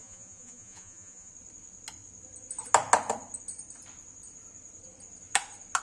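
A steel spoon knocking and clinking against a glass mixing bowl and small steel bowls while thick batter is stirred and spooned out: a quick cluster of knocks about halfway through and two sharp clinks near the end. A steady high cricket trill runs underneath.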